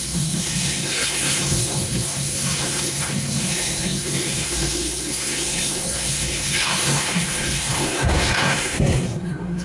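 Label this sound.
water tap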